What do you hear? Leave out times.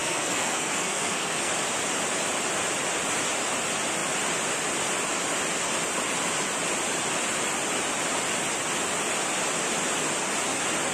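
A steady, unchanging rushing hiss, even across the range like falling water, with no other sound over it.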